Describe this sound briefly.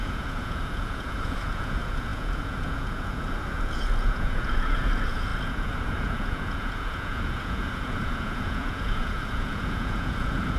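Wind buffeting the microphone over a steady background rush.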